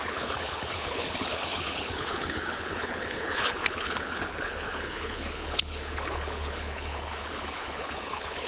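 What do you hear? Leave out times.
Water of a shallow stream running steadily.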